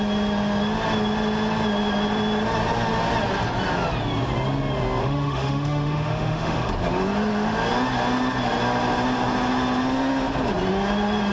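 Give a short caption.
Opel Corsa rally car's engine heard from inside the cabin, running hard under load.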